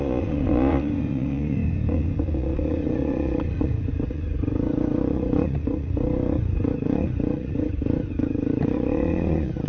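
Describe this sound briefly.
Honda CRF250L's single-cylinder four-stroke engine running steadily as the trail bike is ridden on dirt.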